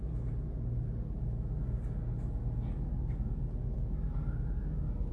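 Steady low rumble and hum of indoor room tone, with a few faint scattered ticks.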